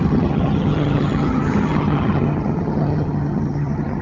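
A passing car, its engine hum and tyre noise loudest at first and fading away.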